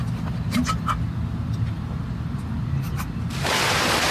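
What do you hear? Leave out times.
A low, steady motor hum.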